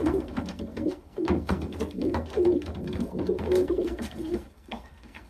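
Racing pigeons cooing in the loft, mixed with sharp slaps and scuffles as two of them fight. The sounds die down after about four and a half seconds.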